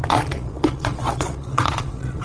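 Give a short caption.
Slate and clay pieces being bitten and chewed right at a microphone.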